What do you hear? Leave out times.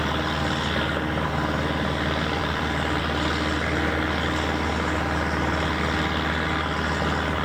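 John Deere 3020 tractor engine running steadily under load as it pulls a John Deere 9501 pull-type combine harvesting wheat, mixed with the combine's threshing machinery.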